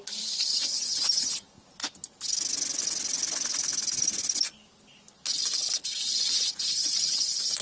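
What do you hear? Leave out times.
Aluminium Polini cylinder head's gasket face being rubbed by hand on 240-grit abrasive paper laid on a flat tile.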